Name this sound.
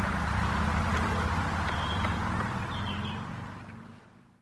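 outdoor ambience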